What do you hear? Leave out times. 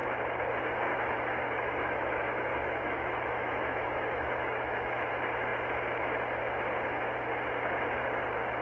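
Icom IC-R30 receiver's speaker giving steady static hiss on 27.385 MHz lower sideband with no station transmitting, the hiss cut off above the voice band, over a steady low hum.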